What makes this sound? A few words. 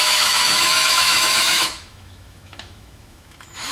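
drill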